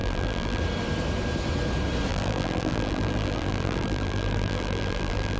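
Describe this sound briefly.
Freight train's autorack cars rolling steadily past on the rails, a continuous loud rumble and rattle of wheels and couplings. A thin steady high tone runs over it.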